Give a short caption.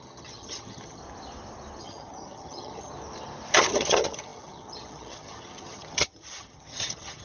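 A hand tool digging into and lifting well-rotted horse manure from a wooden compost bay.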